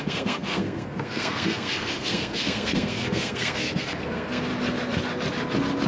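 Foam applicator pad rubbed back and forth over a textured plastic engine-bay cowl panel, a quick run of scrubbing strokes, several a second, as a trim dressing is massaged in.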